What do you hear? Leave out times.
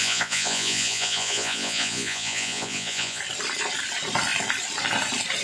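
Tulingan fish frying in hot oil in a pan, a continuous sizzle and crackle. A few short knocks and scrapes come from a wooden spatula turning the fish.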